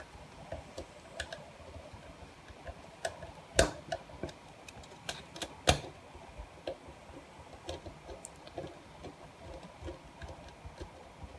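Phillips screwdriver turning the screws of the SD card compartment cover back into a turret dome security camera: faint, irregular small clicks and ticks, with two sharper clicks about three and a half and five and a half seconds in.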